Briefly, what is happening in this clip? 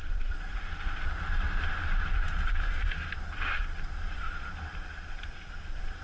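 Mountain bike descending a dirt forest singletrack: wind buffeting the helmet camera's microphone over a steady rumble of tyres on the trail, with scattered knocks and rattles as the bike hits bumps and roots.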